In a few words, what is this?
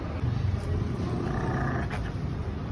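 dog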